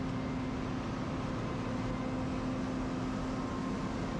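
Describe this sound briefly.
Steady machine hum: one unchanging low tone over an even rush of noise, with no sudden sounds.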